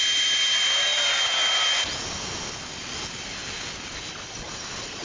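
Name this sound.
welder and grinder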